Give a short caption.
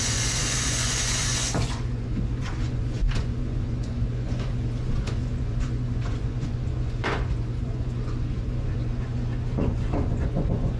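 Kitchen cooking sounds.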